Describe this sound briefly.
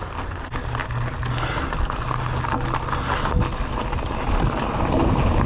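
Polygon Siskiu T7 full-suspension mountain bike rolling fast down a dirt and gravel trail: a steady rumble of knobby tyres on the ground, with frequent clicks and rattles from the bike over bumps.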